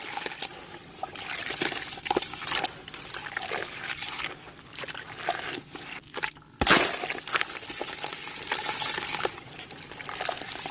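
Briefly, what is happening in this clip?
Hands dipping and crushing a crunchy, crumbly grey block in a bucket of water: a steady mix of sloshing, splashing and gritty crumbling, with grains and powder pouring into the water.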